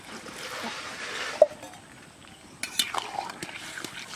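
Water poured into a metal wok of frying mixed vegetables, a soft hiss, followed by a single clink; from about three seconds in a metal ladle knocks and clinks against the wok while stirring.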